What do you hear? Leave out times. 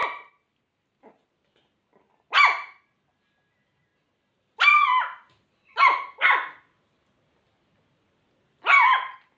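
Young Shih Tzu puppy barking.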